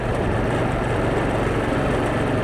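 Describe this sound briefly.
Go-kart's small engine running steadily at speed, heard loud from on board the kart as it laps the track.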